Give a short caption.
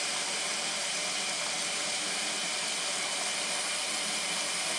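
Kuppet twin-tub portable washer running: a steady motor hum with a constant mechanical drone and noise that holds at the same level throughout.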